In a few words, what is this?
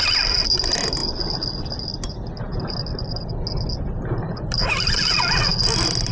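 fishing reel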